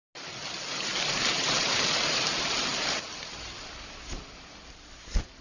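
A steady rushing noise, loud for about three seconds and then fainter, with two short thumps near the end.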